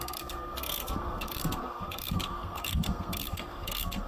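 Mechanical clicking from a wind-up 'pecking hen' alarm clock's works: sharp ratchet-like clicks, unevenly spaced at about three a second, over a faint steady hum.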